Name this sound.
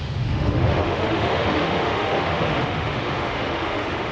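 engine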